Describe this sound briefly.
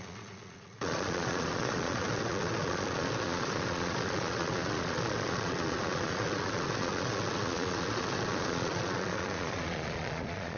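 A few faint clicks.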